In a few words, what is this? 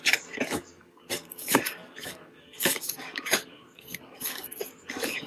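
trading cards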